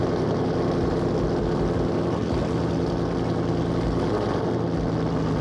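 Car engine idling steadily, heard from inside the cabin, with a low, even hum.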